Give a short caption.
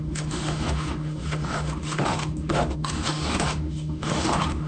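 Concrete mix and water being stirred in a plastic cup: quick, repeated scraping and tapping of the stirrer against the cup.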